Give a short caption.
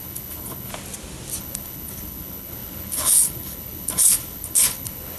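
Felt-tip marker drawing on paper: faint, irregular short scratchy strokes.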